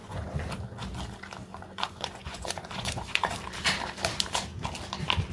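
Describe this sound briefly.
A husky gnawing on a stick of dried cod.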